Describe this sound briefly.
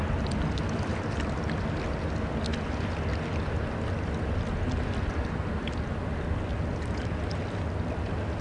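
Diesel engine of a passing river tanker barge: a steady low drone over a continuous rushing of water and wind.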